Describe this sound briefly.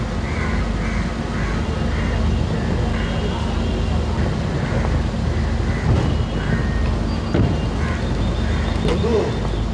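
Street ambience.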